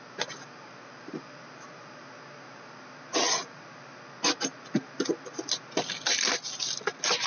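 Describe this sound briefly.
Plastic and foil wrapping of a sealed hockey card pack being torn open and crinkled by hand.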